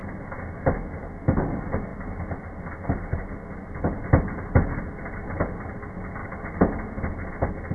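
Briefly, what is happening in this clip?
Small indoor firework fountains burning and throwing sparks, with irregular crackles and pops throughout.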